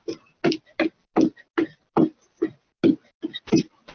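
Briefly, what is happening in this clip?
Feet landing on wooden deck boards during jumping jacks.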